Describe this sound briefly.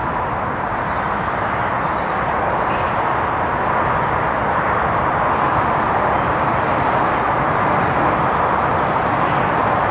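Outdoor ambience: a steady even hiss of distant background noise, with a few faint, short, falling bird chirps scattered through it.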